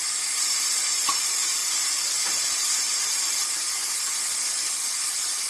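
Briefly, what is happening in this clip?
Bathroom faucet running steadily into a sink, a steady hiss of falling water, with a few faint clicks and splashes as soapy hands are rubbed together under the stream.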